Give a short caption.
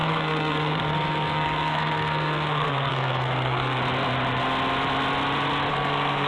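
Motorcycle engine running at steady revs.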